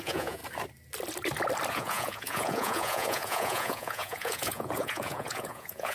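Plastic toys knocking together as one is pulled from a tub, then a hand swishing a plastic toy dinosaur through a basin of muddy water, sloshing and splashing.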